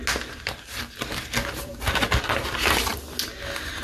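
Paper banknotes and a clear plastic cash envelope being handled, a run of short crinkles, rustles and clicks.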